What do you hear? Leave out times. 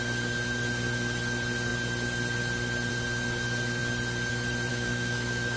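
Steady electrical hum with a thin, high, constant whine over a bed of hiss, unchanging throughout.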